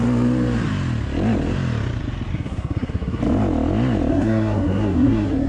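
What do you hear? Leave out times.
KTM EXC 250 F four-stroke single-cylinder enduro motorcycle engine being ridden hard off-road, its pitch rising and falling again and again as the throttle opens and closes.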